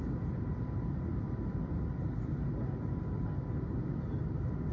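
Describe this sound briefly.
Steady cabin noise of an Airbus A321neo climbing after takeoff: engine and rushing-air noise, strongest in the low range, with a thin steady whine above it.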